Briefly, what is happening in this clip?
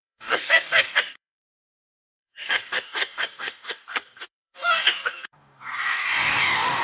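Several short spurts of rapid, pulsed snickering laughter.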